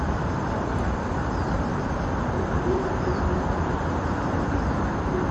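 Steady background noise beside the tracks, with faint short high chirps of a small bird every second or two.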